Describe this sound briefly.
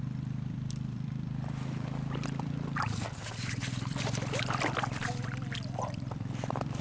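A steady low drone of several even tones runs under the scene.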